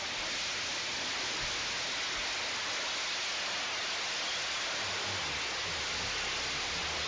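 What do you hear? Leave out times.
Loud, steady rushing noise like static, strongest in the upper middle.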